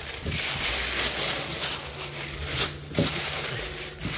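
Plastic bag and tissue paper wrapping crinkling and rustling as hands pull it open to unwrap a folded jersey, with a few sharper crackles in the second half.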